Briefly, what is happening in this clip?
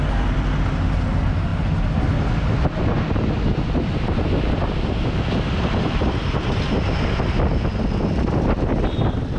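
Steady engine and road noise of a moving bus, heard from inside the bus.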